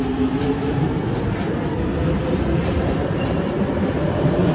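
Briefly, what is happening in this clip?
SMRT C151A electric metro train accelerating away from the platform, its traction motors whining in a steadily rising pitch as it gathers speed. The rumble grows louder as the cars roll past close by, with scattered clicks from the wheels on the track.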